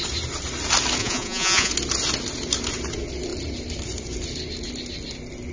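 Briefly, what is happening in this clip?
Plastic packaging being torn open and handled.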